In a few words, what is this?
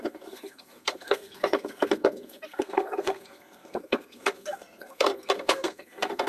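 drill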